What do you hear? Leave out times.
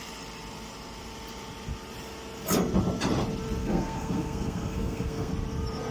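Hydraulic grass silage baler humming steadily with its power unit running.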